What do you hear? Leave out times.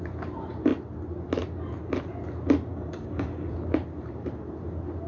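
Close-up crunching of a hard white block of Severskiy edible chalk being bitten and chewed: about fifteen short, sharp crackles at irregular intervals over a steady low hum.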